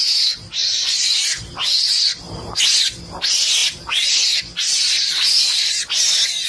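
Mongoose (garangan) calls from a recorded hunting lure: harsh, hissing screeches, each sweeping up at its start, repeated in quick succession about one and a half times a second.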